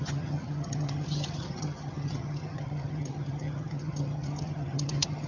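Ember bed of an open wood fire crackling, with scattered sharp pops and a couple of louder snaps a little after five seconds, over a steady low hum.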